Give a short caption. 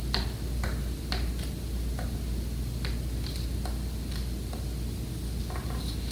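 Steady low room hum.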